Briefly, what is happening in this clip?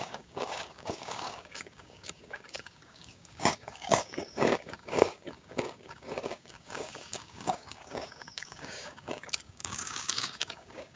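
A person chewing and crunching crisp food close to the microphone, in irregular bites and chews.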